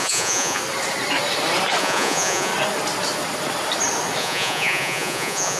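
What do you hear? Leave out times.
Outdoor ambience of birds and insects.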